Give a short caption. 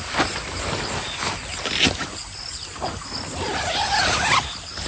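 Insects chirping steadily, with irregular knocks and rustles running through it.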